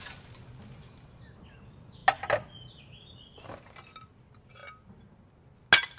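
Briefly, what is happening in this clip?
Curved terracotta roof tiles clinking and knocking against each other as they are lifted and stacked, with irregular sharp clacks and a couple of stretches of scraping over the old tiles and debris.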